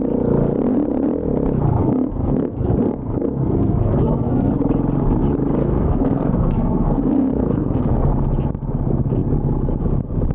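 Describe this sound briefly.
Enduro dirt bike's engine running under throttle, picked up close by a camera on the handlebars, its pitch rising and falling as the rider works the throttle.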